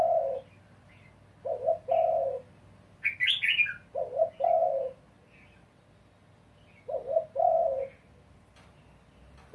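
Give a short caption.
Spotted dove cooing repeatedly.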